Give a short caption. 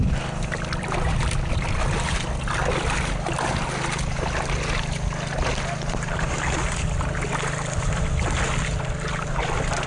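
Water slapping and splashing against the hull of a small boat as it drifts slowly.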